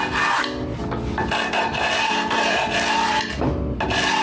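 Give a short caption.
A steel Allen key rubbed and scraped back and forth along the edge of a scooter deck over freshly laid MOB grip tape, in repeated strokes. This scores a white trim line in the grip tape so the excess can be cut off.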